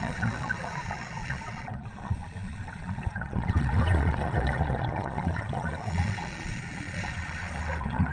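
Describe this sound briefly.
Open-circuit scuba breathing heard underwater.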